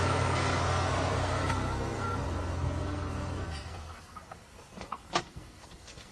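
Car engine idling with a steady low hum that stops about four seconds in, followed by a few light clicks and knocks.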